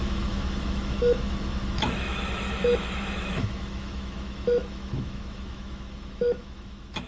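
Hospital patient monitor beeping slowly and evenly, four short single-pitch beeps spaced a little under two seconds apart, over a steady hum. Two faint clicks fall about one and a half and seven seconds in, and the whole sound fades down towards the end.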